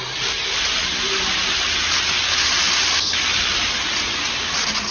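A steady, even hiss with one faint click about three seconds in.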